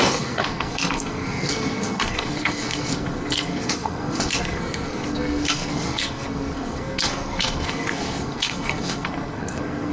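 Close-up chewing of crunchy fried chicken: irregular crisp crackles and crunches of the fried batter.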